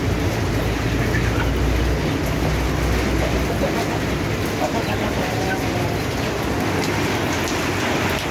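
Steady rain falling, an even hiss of drops on wet surfaces.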